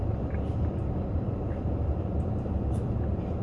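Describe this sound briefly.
Steady low rumble of a car's cabin.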